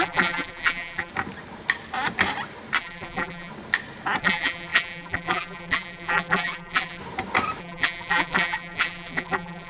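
Trewhella monkey grubber hand winch clicking as it is worked, sharp metallic clacks about twice a second, some with a short ring, as it hauls in the wire rope.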